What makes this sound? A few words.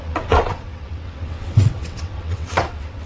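mixing bowl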